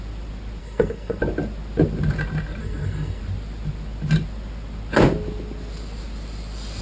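Cylinder head of a Kawasaki ZX-10R four-cylinder engine lowered over the head studs onto the block: light metallic clicks and scrapes, then one sharp knock a little after five seconds in, the loudest sound, as the head goes down onto the gasket.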